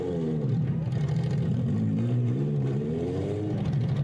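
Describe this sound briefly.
Demolition derby compact cars' engines revving hard, the pitch rising and falling several times as the cars accelerate and back off.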